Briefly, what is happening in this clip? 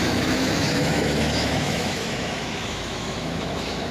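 City street traffic.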